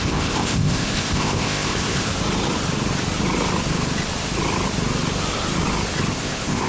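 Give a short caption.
A cat purring softly and steadily while being stroked on the head.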